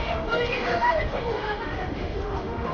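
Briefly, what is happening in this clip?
Indistinct chatter of several voices talking and calling at once, overlapping, with no single clear speaker.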